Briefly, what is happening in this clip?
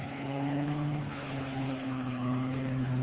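A first-generation Kia Sportage's engine working under load as it pushes through deep mud ruts.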